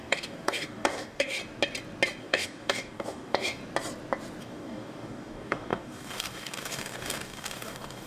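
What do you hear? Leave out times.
Risotto sizzling in a wok as a wooden spatula stirs it.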